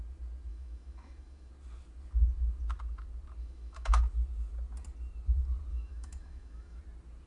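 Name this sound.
computer keyboard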